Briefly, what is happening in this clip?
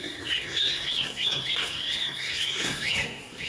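Budgerigars chattering with constant busy chirps, with wing flutters and a few sharp knocks as birds flap about the wire cage.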